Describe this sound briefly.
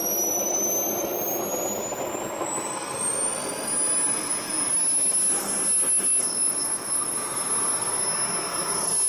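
Swiwin 80 model jet turbine running on a bench test in a Hangar 9 MB339 RC jet.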